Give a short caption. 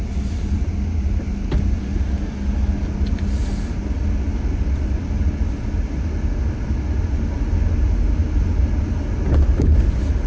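Steady low rumble of background noise.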